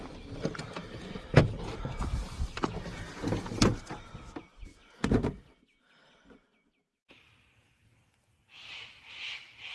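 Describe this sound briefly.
Aluminium folding camp table being folded up: clatter and a few sharp knocks from the hinged metal frame. After a brief silence, birds call with a run of rising chirps.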